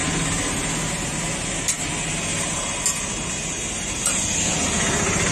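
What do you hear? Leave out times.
A steady, loud engine-like rumble with a fast flutter, and a few sharp clicks of a metal spatula against an iron griddle.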